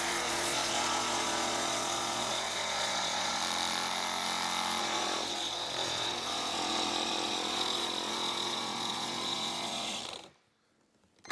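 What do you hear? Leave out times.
Milwaukee one-handed cordless reciprocating saw (Hackzall) with a short scroll-cut blade cutting through a motorcycle saddlebag lid.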